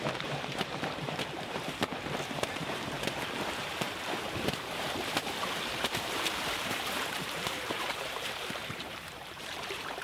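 Mute swans fighting and chasing in the water: heavy splashing and wings beating on the water surface, with many sharp splashes, easing off briefly near the end.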